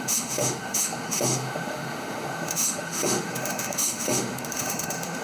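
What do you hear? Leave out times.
Eggbot pen plotter drawing on an egg: its stepper motors hum and whine as they turn the egg and swing the pen arm, with frequent sharp mechanical clicks and ticks.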